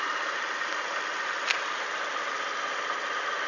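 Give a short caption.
Honda Dio scooter's small four-stroke single idling steadily.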